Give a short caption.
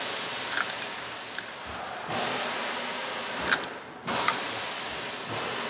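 Wrench on the 15 mm nut of a valve spring compressor on a Cummins 12-valve cylinder head, ratcheting back and forth as it tightens down to compress a valve spring, with a few sharp metal clicks.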